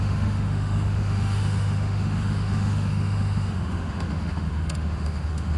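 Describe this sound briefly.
A 5.9 Cummins inline-six turbo-diesel in a 2005 Dodge Ram, heard from inside the cab while the truck pulls away.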